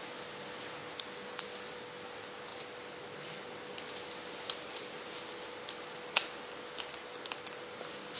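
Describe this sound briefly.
Small aluminium plates and parts clicking and clinking lightly as they are handled and fitted together, in scattered irregular taps over a steady faint hum.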